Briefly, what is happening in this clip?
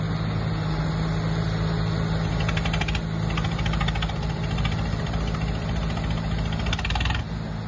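Tractor diesel engine running steadily.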